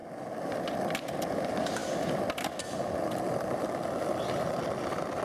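Skateboard wheels rolling over rough asphalt, a steady gritty rumble with a few sharp clicks from cracks and grit, fading in just after the start.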